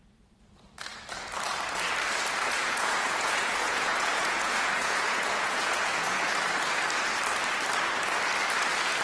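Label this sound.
applause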